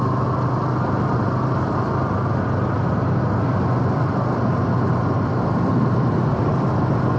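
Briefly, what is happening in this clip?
Honda Super Cub C125's single-cylinder four-stroke engine running at a steady pace as the bike is ridden.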